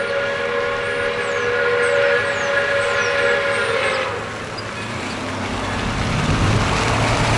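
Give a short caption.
Steam whistle of Pere Marquette 1225, a Lima 2-8-4 steam locomotive, sounding its grade-crossing signal.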